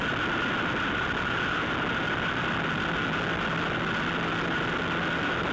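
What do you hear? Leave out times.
Honda CB Seven Fifty's air-cooled inline-four engine running under way on the road.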